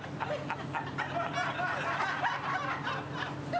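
A group of people chattering and laughing, with a steady low hum underneath.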